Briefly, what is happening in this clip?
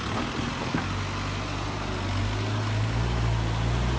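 Case backhoe loader's diesel engine running under load as it works the mud, its pitch stepping up and down as the revs change.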